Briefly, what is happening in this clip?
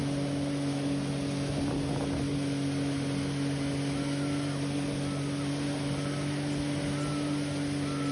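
Motorboat engine running steadily at a constant pitch, with wind and water noise over it.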